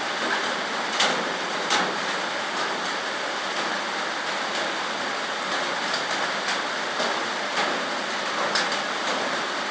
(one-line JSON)
{"title": "Claremont, CA, USA - Horse barn shelter during rainstorm Claremont foothills", "date": "2015-01-11 11:24:00", "description": "Horse barn shelter during rainstorm Claremont foothills. Recorded in mono with an iphone using the Røde app.", "latitude": "34.14", "longitude": "-117.72", "altitude": "471", "timezone": "America/Los_Angeles"}